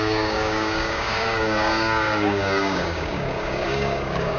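DLE 55 single-cylinder two-stroke petrol engine of a Sebart 2.2 m aerobatic RC plane, running in flight with the throttle working. Its note drops about two seconds in and climbs again near the end.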